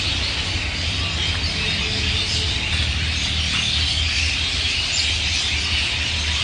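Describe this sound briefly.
Continuous outdoor nature ambience: dense, high-pitched chirping over a low rumble, steady throughout.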